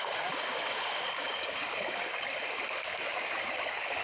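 A crowd of farmed fish splashing at the surface of a floating net cage as they take floating feed pellets: continuous watery churning with many small slaps.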